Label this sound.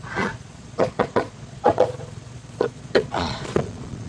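knocking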